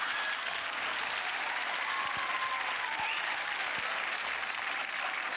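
Studio audience applauding steadily, with a few whoops rising through the clapping.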